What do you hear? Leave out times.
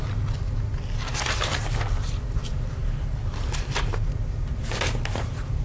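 Paper rustling and being shuffled close to a table microphone, in irregular crinkling bouts, over a steady low room hum.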